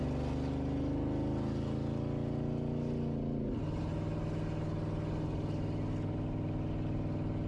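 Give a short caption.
1968 Dodge Charger's 383 big-block V8 accelerating.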